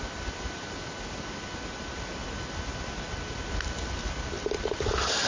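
Low wind rumble on the microphone, with a single light click about three and a half seconds in, from a short putt on a frosty green, and a brief low murmur near the end.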